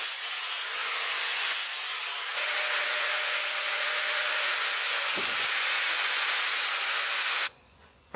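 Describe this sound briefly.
Angle grinder with a sanding disc sanding a wooden axe handle: a loud, steady grinding rasp.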